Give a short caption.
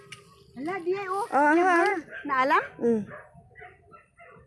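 A dog whining and yelping.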